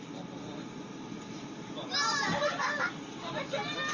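A child's high-pitched voice calls out about two seconds in, for about a second. Under it runs the steady low rumble inside a Class 450 Desiro electric multiple unit as it pulls out of the station.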